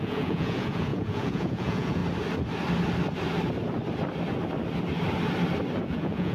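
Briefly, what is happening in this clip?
Wind buffeting the microphone over the steady low hum of a boat's engine.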